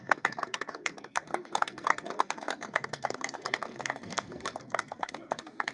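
A small crowd clapping, irregular and ongoing, with faint voices murmuring underneath.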